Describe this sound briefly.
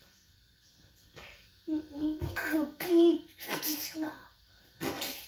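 A young boy's voice in short, playful bursts of vocal noises.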